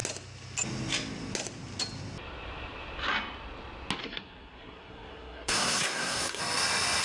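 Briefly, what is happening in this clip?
Fastpitch softball bat hitting pitched balls again and again in batting practice.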